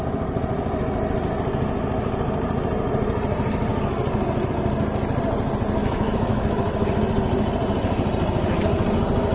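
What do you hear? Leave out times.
Jabo 2AG GPS bait boat's motors running steadily, the hum growing gradually louder as the boat returns to shore under automatic return-home after losing the remote's signal.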